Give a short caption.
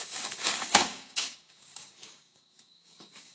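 Handling noise: a hand and the sheet of paper rustling and brushing close to the microphone in several short bursts, with no writing strokes.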